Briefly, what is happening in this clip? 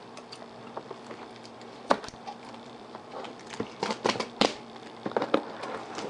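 Plastic shrink-wrap being peeled and torn off a cardboard box.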